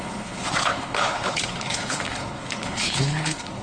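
Scattered clicks and light knocks of food being dropped into a slow cooker, with one sharper click a little over half a second in.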